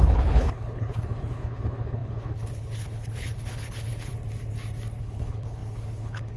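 A vehicle's driving rumble that cuts off under half a second in, then a steady low hum with faint knocks and scrapes as plastic truck-bed cover panels are handled, and a short louder knock near the end.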